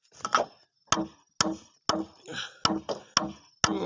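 Machete blade chopping into a green bamboo pole: sharp strikes about two a second, each with a short ring from the hollow stem.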